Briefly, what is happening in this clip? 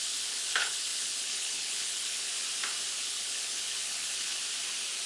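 Minced lamb sizzling steadily in a hot frying pan as it is stirred.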